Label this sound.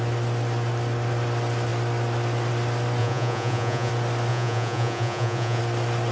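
motorboat engine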